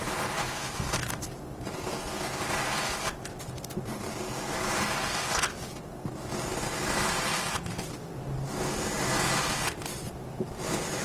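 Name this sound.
kinetic sand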